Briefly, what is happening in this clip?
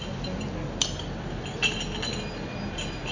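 Light metallic clinks and taps as the metal paint cup of a Hokia R-71 gravity-feed spray gun is handled and turned onto the gun, with short bright ringing after some of them.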